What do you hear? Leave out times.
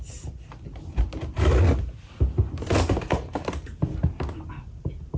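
Handling noises: scattered light clicks, taps and rubbing.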